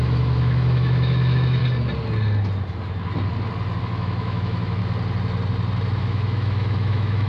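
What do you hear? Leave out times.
Scania K310 coach's rear-mounted diesel engine pulling hard under load, its revs climbing steadily.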